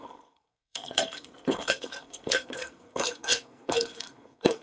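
A person gulping down a drink from a glass, a string of short swallowing and mouth sounds a few times a second, starting about a second in.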